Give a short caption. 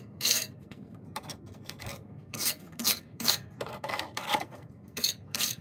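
Hand trowel scraping and rubbing on stucco in quick, irregular strokes, with a few longer rubs, as fresh stucco is worked over the wall.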